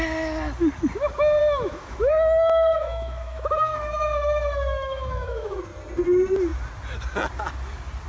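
A man yelling in celebration after holing a putt: a few short whooping yells, then one long drawn-out cry that slowly falls in pitch.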